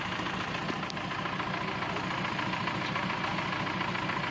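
JCB 3DX backhoe loader's diesel engine idling steadily.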